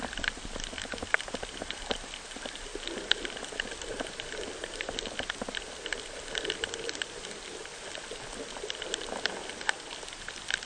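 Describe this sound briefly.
Underwater ambience picked up by a submerged camera.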